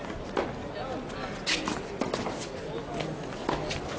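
Tennis rally on a hard court: sharp pops of the ball struck by racquets and bouncing, about four in all, over faint crowd voices.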